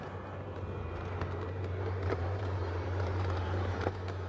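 LGB G-scale model train rolling past on its track: a steady electric-motor hum with the wheels clicking over the rail joints, growing louder as it nears.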